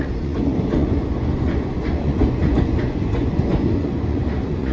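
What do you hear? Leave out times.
Passenger coaches of an electric-hauled express train rolling past, the wheels clattering and rumbling steadily over the rails.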